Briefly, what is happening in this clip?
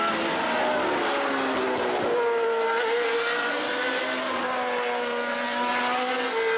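Ford Cosworth DFV V8 of a 1979 Ligier JS11 Formula One car running at racing speed. Its high engine note climbs and drops sharply again and again as it changes gear and comes on and off the throttle through the corners.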